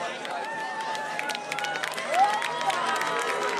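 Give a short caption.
Crowd of rugby spectators talking and shouting over one another.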